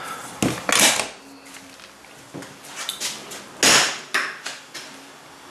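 Metal storage compartment door being shut and handled: a sharp double knock about half a second in and a louder single bang about three and a half seconds in, with small clicks between.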